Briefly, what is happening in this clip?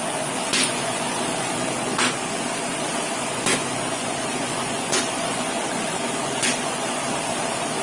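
Warm sugar candy (javvu mittai) being pulled and stretched by hand.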